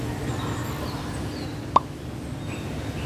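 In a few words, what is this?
bird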